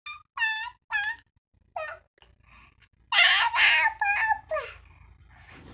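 Baby babbling in a string of short, high-pitched vocal sounds, growing louder from about three seconds in.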